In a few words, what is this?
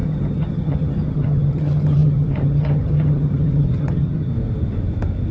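tram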